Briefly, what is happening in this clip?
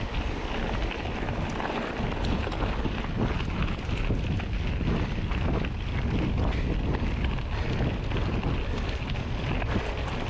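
Mountain bike rolling along a gravel track: steady wind noise buffeting the microphone, with a constant crunch and rattle of tyres over loose gravel.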